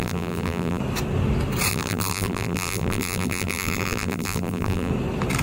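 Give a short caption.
An art tool scratching and rubbing across a drawing surface in short irregular strokes.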